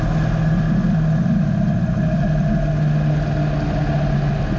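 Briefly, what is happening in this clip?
2015 Harley-Davidson Dyna Low Rider's air-cooled V-twin engine running under way, its note stepping up and down several times as the throttle opens and closes, with wind rush over the camera.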